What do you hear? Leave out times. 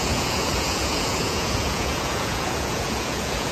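Fast-flowing river water running over shallow rapids, with a waterfall pouring into it.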